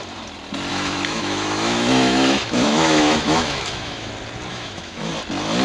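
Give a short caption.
Dirt bike engine revving up and down, pitch rising and falling again and again as the throttle is worked on rough single track, with a hiss of wind and trail noise on the helmet microphone.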